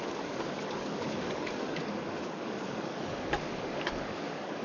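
Fast-flowing river water rushing steadily over rocks, with a few faint clicks scattered through.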